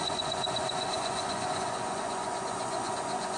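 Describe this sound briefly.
Vertical milling machine running, its worn end mill cutting a hex flat on a steel hydraulic fitting.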